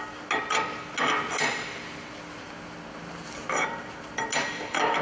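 Spanner on a steel rock bolt nut being tightened down onto the crush washer and load-sensing washer: short groups of sharp metallic clicks and clinks, with a pause of about two seconds in the middle.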